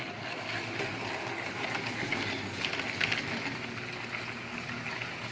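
Tomy Thomas toy train and its plastic trucks moving along plastic track: a steady low hum and rattle, with scattered plastic clicks, a small cluster of them about three seconds in.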